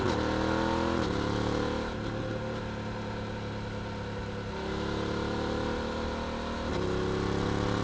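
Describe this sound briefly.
BMW F900R parallel-twin engine and exhaust under way, pulling away several times: the pitch climbs and drops back at each upshift.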